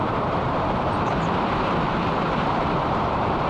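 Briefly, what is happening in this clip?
Steady rush of wind buffeting the microphone of a selfie-stick camera during a tandem paraglider flight.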